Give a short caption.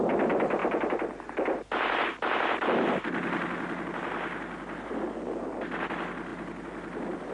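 Machine-gun fire mixed with other gunfire.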